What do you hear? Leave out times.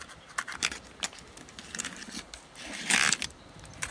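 Plastic vacuum pack of sausages being handled and torn open.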